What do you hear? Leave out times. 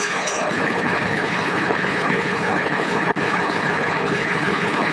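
Dump truck's engine idling steadily while the hoisted dump bed is lowered.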